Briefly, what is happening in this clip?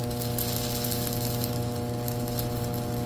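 Shielded metal arc (stick) welding with a small 120 A inverter welder at 60 amps, electrode positive, burning a 6013 rod: the arc gives a steady crackling sizzle over a steady low hum.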